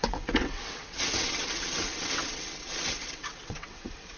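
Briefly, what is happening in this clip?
Chopsticks clicking and tapping against a small metal pot and plastic food containers as food is added to a hotpot.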